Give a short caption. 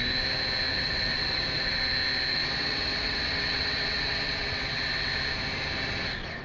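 Electric motor and propeller of a GWS Slow Stick RC plane, heard from a camera on board.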